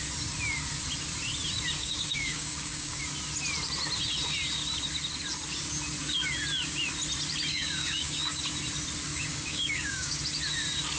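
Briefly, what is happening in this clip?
Several wild birds calling.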